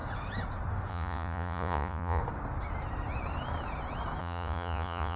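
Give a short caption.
FMS FCX18 Chevrolet K10 RC crawler's small electric motor and geared drivetrain whining, the pitch rising and falling with the throttle as it creeps over rocks.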